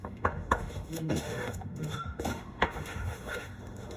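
Wooden spoon stirring garlic butter in a metal pot, scraping around the pot and knocking against it, with a few sharp knocks, the loudest about two-thirds of the way through.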